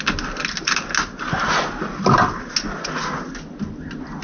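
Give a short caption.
Hand work in a tractor's engine bay.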